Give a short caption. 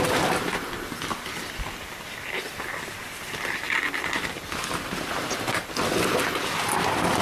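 Thin latex rubber rustling and crinkling in irregular bursts as hands unfold and handle it.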